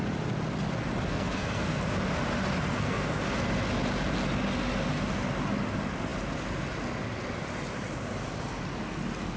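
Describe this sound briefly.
Boeing 777 freighter landing on a wet runway. Its jet engines hum on the approach. After touchdown the rollout is a broad rushing noise.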